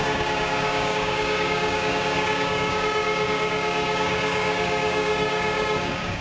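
Arena goal horn sounding one long steady blast over a cheering crowd, fading out about six seconds in; the horn signals a home-team goal.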